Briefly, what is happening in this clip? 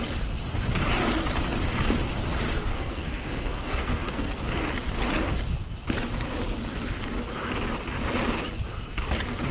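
2018 YT Capra mountain bike running fast down a dirt jump trail: steady tyre roar on packed dirt, chain and frame rattle, and wind on the chin-mounted camera, with a few brief lulls in the noise.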